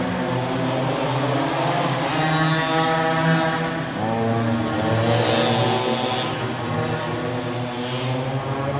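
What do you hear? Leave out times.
Several minimoto pocket bikes' small two-stroke engines revving up and down as they lap the track. The pitch rises and falls over and over as the riders brake for corners and accelerate out of them, echoing in a large indoor hall.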